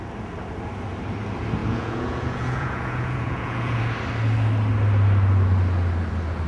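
An engine passing by: a low hum and a hiss swell to their loudest about four and a half seconds in, then the hum drops in pitch as it moves away.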